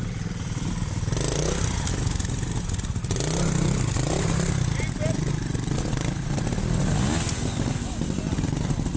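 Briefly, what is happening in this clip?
Trials motorcycle engine running and blipping in short bursts as the rider hops the bike up onto a large rock, with several sharp knocks of the tyres and frame striking the rock.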